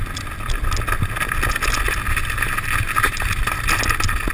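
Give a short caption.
Mountain bike descending a snow-covered trail: a steady wind rumble on the helmet-camera microphone, with tyres crunching through snow and many short knocks and rattles from the bike over bumps.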